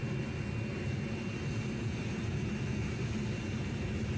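UH-60 Black Hawk helicopter running on the ground with its main rotor turning. The twin turboshaft engines give a loud, steady high whine over the rumble of the rotor.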